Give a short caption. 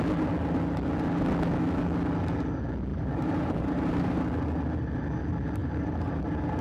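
Car engine running at track speed under heavy wind and road noise on a bumper-mounted microphone.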